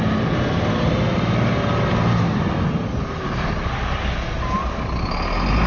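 Renault tractor unit's diesel engine running under throttle as the truck turns tight circles. The engine note rises near the end, with a high whistle coming in.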